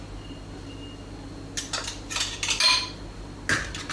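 After a quiet first second and a half, a spoon clinks against bowls about five times, the loudest near three seconds in, as beaten egg is spooned into a glass mixing bowl.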